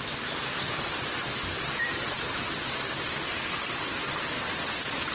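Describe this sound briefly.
Outdoor fishpond ambience: a steady high-pitched insect drone.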